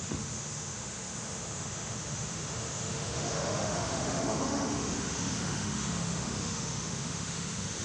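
Steady motor vehicle engine noise with a low hum, swelling a little in the middle as if a vehicle passes.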